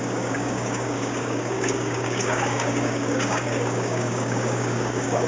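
Hot tub pump and jets running, a steady hum with water churning and bubbling.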